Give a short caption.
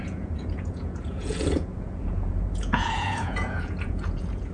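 A person slurping jjamppong noodles: about ten separate wet slurps.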